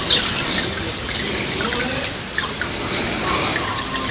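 Small self-built garden fountain, fed by an aquarium pump, trickling and splashing steadily into its pond, with a few brief drip-like splashes on top.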